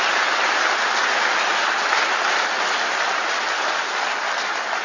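Large seated audience applauding steadily, the clapping dying away near the end.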